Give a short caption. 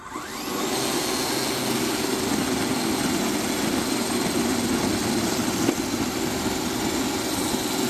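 Ryobi 40V brushless cordless snow shovel running and throwing snow, its motor and auger whirring steadily.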